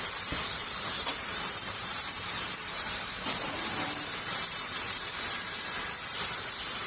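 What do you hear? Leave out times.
Steady high-pitched hiss of an edge banding machine line running, with a faint mechanical rattle beneath it.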